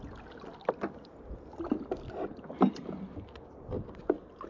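A rope and a weed-covered metal anchor being hauled out of the water and into a small boat: irregular knocks and clunks as they come aboard, the loudest about three seconds in and just before the end.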